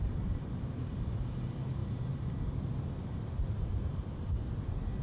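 Distant Boeing 757 jet engines running on the runway before take-off: a steady low rumble with a faint thin whine above it.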